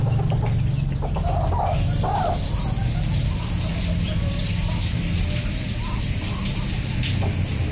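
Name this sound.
junglefowl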